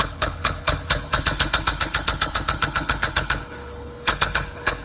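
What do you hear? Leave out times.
Technifor Impact EZ pneumatic dot peen marker, its stylus hammering a rapid train of sharp taps into a cylindrical part as it marks a Data Matrix code.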